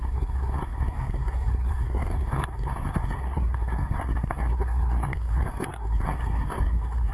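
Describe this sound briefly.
ATV engine running under way, a loud low drone whose note rises and falls with the throttle, heard close up from a camera mounted on the quad's rack.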